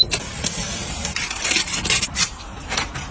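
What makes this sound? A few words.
aluminium foil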